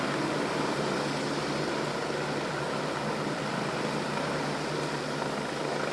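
Helicopter hovering overhead: a steady drone of rotor and engine.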